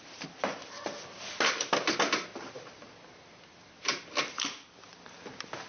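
Scattered sharp clicks and knocks of handling, in a cluster about one and a half seconds in and another about three and a half seconds in; the engine is not yet running.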